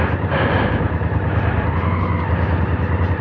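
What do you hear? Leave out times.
Honda CRF1000L Africa Twin's parallel-twin engine running at low speed as the motorcycle rolls slowly forward, a steady low drone with no revving.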